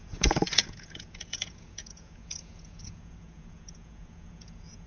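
Clicking and rattling of a spinning rod and reel being handled: a loud burst of rattles about half a second in, then scattered lighter clicks.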